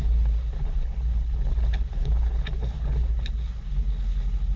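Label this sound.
diesel engine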